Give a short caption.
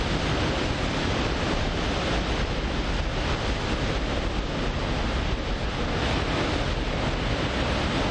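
Düden Waterfall's heavy flow pouring over the cliff: a loud, steady rush of falling water, the falls swollen and muddy after heavy rain.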